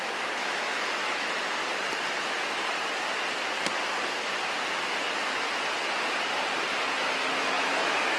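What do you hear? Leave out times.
Heavy rain falling in a steady, loud hiss.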